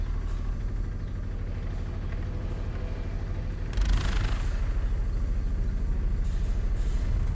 Friedelstr., Neukölln, Berlin - wastewater pump rattling
Berlin Friedelstr., construction site, wastewater pump, rattling gear
(Sony PCM D50, DPA4060)